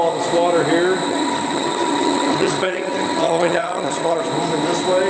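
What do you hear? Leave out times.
People talking indistinctly over the steady drone of water treatment plant machinery, which carries a constant high whine throughout.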